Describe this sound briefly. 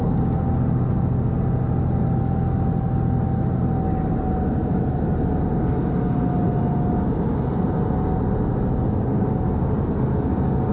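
Khlong Saen Saep express boat's diesel engine running steadily at cruising speed, mixed with the rush of its wake along the hull. A faint wavering tone rides above the engine.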